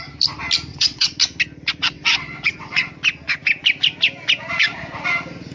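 Long-tailed shrike giving a fast run of short, harsh calls, about five a second, that stops about four and a half seconds in.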